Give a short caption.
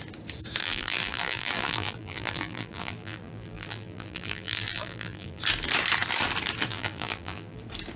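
Foil wrappers of 2020-21 Donruss Optic basketball card packs crinkling and tearing as they are ripped open by hand, in irregular bursts of rustling.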